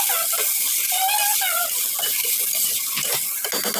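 Okra sizzling as it fries in hot ghee in an aluminium karahi, with a spatula stirring and scraping through it.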